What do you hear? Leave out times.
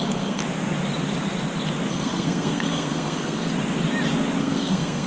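Backyard songbirds chirping.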